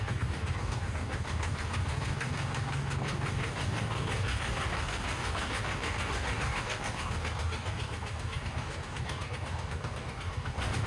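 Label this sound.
truck engine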